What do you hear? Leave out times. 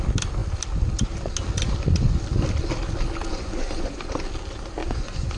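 Mountain bike rolling over rough, rocky dirt singletrack: a bumpy low rumble from the tyres and frame over stones.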